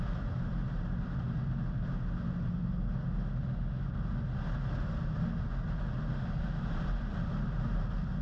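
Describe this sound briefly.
A car being driven at a steady pace: a continuous low engine drone with tyre and road noise, the hum swelling and easing slightly now and then.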